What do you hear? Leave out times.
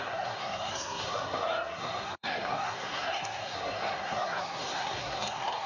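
Basketball game sound in a large gym: a ball bouncing on the hardwood court amid the voices of players and spectators, with a few short high squeaks and hall echo.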